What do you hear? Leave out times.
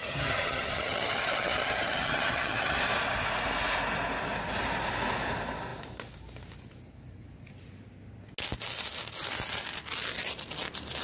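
Flower pot fireworks (ground fountains) burning.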